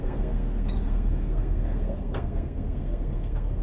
Brussels, Belgium - Singing trams at Lemonnier
The sound of trams at Lemonnier - the best tram station to listen to trams at that we have found in Brussels. There is a long tunnel and as the trams come into the station, the concrete walls amplify the amazing sound of the wheels screeching on the points. Recorded EDIROL R-09.